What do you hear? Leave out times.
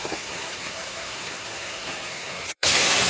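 Steady rush of a flowing stream.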